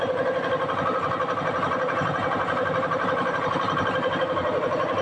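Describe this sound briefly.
Tyre changer's turntable motor running as it spins an alloy wheel against the demount head to work the tyre off the rim.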